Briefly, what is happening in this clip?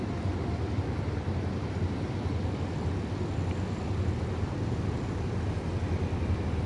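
Steady low rumble of outdoor city background noise, with no clear single source.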